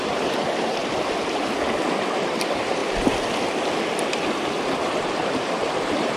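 River rapids rushing steadily over rocks, an even, unbroken wash of flowing water.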